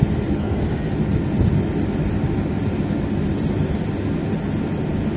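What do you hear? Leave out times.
Class 91 electric locomotive standing with a steady electrical hum.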